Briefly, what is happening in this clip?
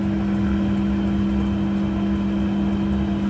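Oven running while it bakes: a steady low electric hum with fan-like hiss.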